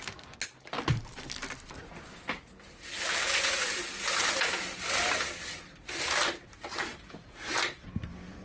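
Flexible foil-lined ducting being handled and fitted: rustling and crinkling, with several sharp knocks and clicks.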